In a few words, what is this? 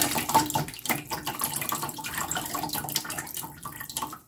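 pouring liquid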